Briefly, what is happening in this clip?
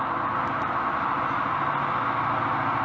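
Steady rushing background noise with a low hum underneath, continuous and unchanging, with no distinct events.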